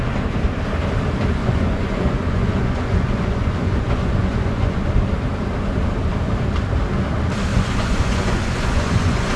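Steady rushing noise of the Merlion fountain's water jet splashing down into the bay.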